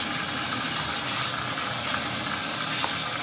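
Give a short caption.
A steady, even hiss, with a faint click or two.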